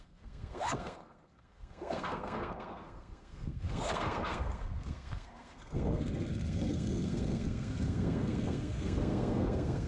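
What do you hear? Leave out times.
Wind buffeting the camera microphone while moving fast down a road.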